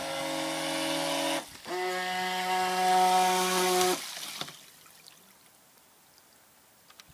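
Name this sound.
RC boat motor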